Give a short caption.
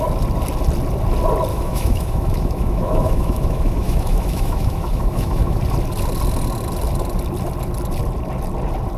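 Wind rumbling on the microphone and water rushing along the hull of a J-35 sailboat under sail.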